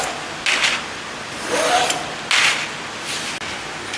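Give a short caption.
Wooden jacquard hand loom worked by hand.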